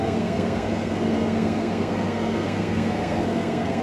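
Steady indoor machine hum with a low drone, unchanging throughout.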